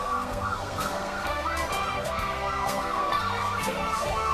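A siren-like warbling tone, several pitches sweeping up and down about four times a second over a steady high note and a low pulse.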